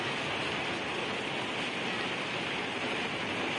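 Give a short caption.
Heavy rain pouring steadily onto wet pavement and parked cars.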